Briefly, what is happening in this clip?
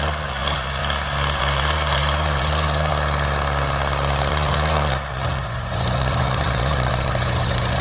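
Diesel tractor engine running under load while hauling a fully loaded sugarcane trolley. Its pitch dips and rises again several times.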